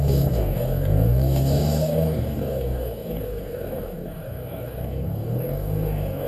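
Lotus Exige's engine heard from inside the cabin, its revs rising and falling several times as the car creeps backward at walking pace.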